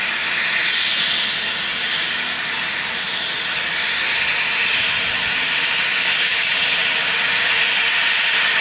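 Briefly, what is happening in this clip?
Air ambulance helicopter's turbine engine spooling up on the ground before takeoff.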